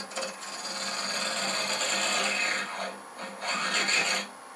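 Hunter Viceroy carbide cutter facing off the end grain of a wooden blank spinning on a lathe: a steady scraping cut for about three seconds, a short second pass a moment later, then the cut stops shortly before the end, leaving a faint motor hum.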